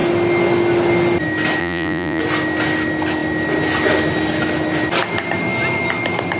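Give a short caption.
Metalworking machine running with a steady hum and a high whine.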